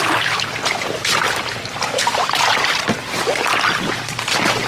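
Rubber boots squelching and splashing through mud and shallow swamp water: a run of irregular wet steps.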